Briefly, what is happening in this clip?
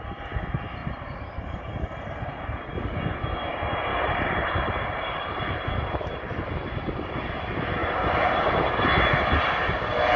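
Mitsubishi CRJ-900 regional jet on its takeoff roll at full power.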